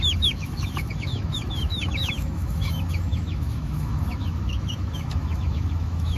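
Chickens calling close by: short, high-pitched falling notes in quick runs, several a second, over a steady low hum.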